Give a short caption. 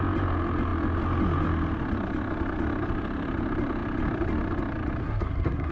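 Trail motorcycle engine running at low revs.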